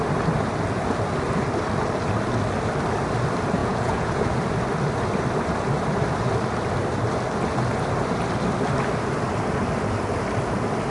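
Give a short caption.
Waterfall and stream: falling water rushing steadily over rocks, an even wash of noise without breaks.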